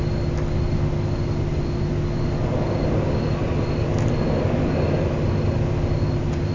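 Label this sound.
room hum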